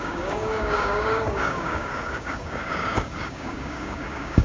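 A drawn-out animal call with a wavering pitch about a second in, over a faint steady high hum. A single sharp knock comes near the end.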